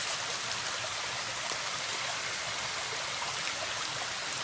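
A small rainforest creek flowing steadily, an even watery hiss, with a couple of faint ticks.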